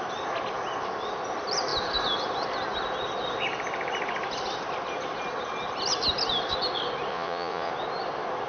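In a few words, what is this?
bird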